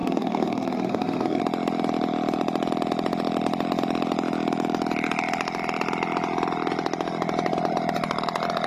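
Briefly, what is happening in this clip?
Petrol two-stroke chainsaw running steadily.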